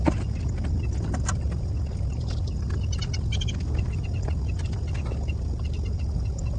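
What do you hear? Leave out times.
Outdoor air-conditioning condenser unit running.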